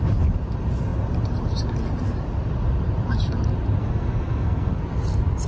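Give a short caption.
Steady low rumble of road and wind noise from a moving car, heard from inside the cabin.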